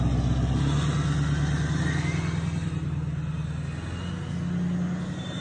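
Lifted diesel pickup truck driving away, its engine rumbling and fading as it pulls off. A thin whistle rises over the engine about two seconds in, and another high whistle sounds near the end.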